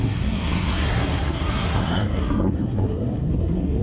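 Wind buffeting a helmet-mounted microphone on a moving motorcycle. An oncoming truck rushes past, its noise swelling about a second in and cutting off near the middle.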